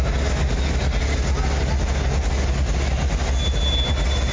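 Loud, steady deep bass from PA loudspeakers and subwoofers playing at high volume, filling the hall with a low rumble.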